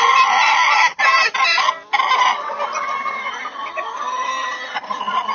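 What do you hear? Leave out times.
Gamefowl chickens calling over one another almost without pause: overlapping clucks, with roosters crowing in long held calls.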